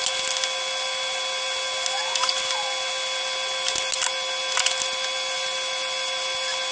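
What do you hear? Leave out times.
Copic alcohol markers drawn across paper card in short scratchy strokes, colouring a bear's fur, in several quick bursts. Scattered sharp clicks come between the bursts, from the markers being uncapped, capped and set down.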